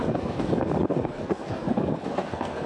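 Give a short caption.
Narrow-gauge toy train running, heard from inside a carriage at an open window: a continuous dense clatter of wheels over the rails with rushing air and carriage rattle.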